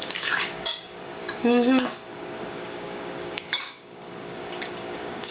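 Metal spoon clinking and scraping in a bowl as rice and beef stew are stirred together, with several sharp clinks spread through. A short vocal sound about two seconds in, over a faint steady hum.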